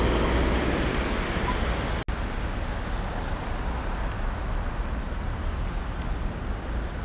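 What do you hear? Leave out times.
Road traffic.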